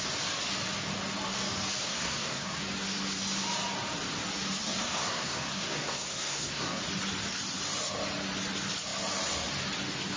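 Rotary pre-made bag packing machine running: a steady machine hum with a low drone, and short hisses of air from its pneumatic cylinders every second or so.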